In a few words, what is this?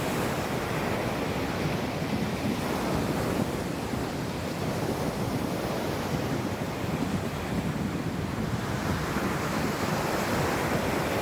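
ocean waves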